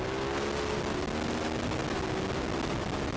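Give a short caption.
Small dirt bike engine heard from on board, revving up and backing off again and again as the bike laps a flat track, with steady wind rush over the microphone.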